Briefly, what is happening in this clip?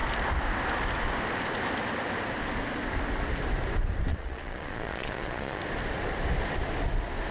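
Sea surf breaking and washing up a shingle beach, with wind buffeting the microphone as a steady low rumble.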